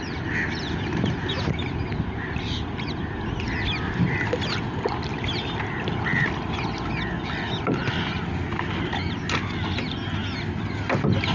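Many short bird calls over a quiet background, with a single knock about two-thirds of the way in and a quick run of sharp knocks near the end as the gill net is hauled in over the side of the canoe.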